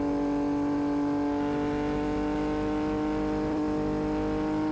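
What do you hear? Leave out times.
2022 Yamaha XSR900's inline-three engine running at highway speed through a Kelpi full exhaust with a shorty muffler and no baffle, heard from a microphone under the seat.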